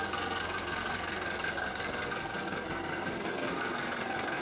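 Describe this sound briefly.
Fiat 640 tractor's four-cylinder diesel engine running steadily at idle.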